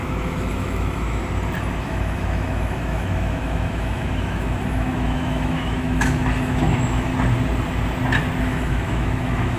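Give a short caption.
Diesel engines of long-reach amphibious excavators running steadily while dredging river mud.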